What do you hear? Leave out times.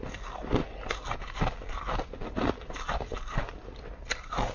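Close-miked chewing of crushed ice: a continuous run of crisp, irregular crunches and crackles as mouthfuls of icy granules are bitten and ground between the teeth.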